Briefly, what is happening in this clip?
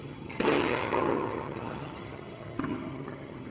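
Tennis ball struck by hand and smacking against the frontón's concrete wall and floor during a rally: a few sudden impacts.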